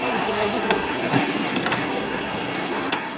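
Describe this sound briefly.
A hydraulic rescue tool and its power unit running with a steady hum while cutting into a car body, with several sharp cracks and snaps of metal and glass giving way, over crowd chatter.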